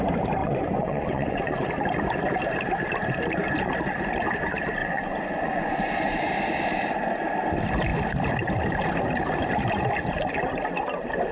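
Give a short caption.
Scuba diving underwater.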